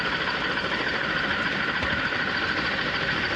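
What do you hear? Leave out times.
O gauge garden model train running along its track, heard close up from a camera riding on one of its wagons: a steady rolling noise of wheels on rail with a constant motor whine.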